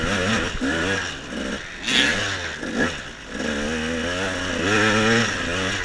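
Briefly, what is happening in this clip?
KTM EXC enduro motorcycle engine revving and pulling on a woodland trail.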